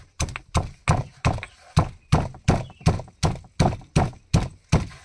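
Stone pestle pounding garlic and green chillies in a stone mortar: a steady run of dull thuds, about two and a half strikes a second.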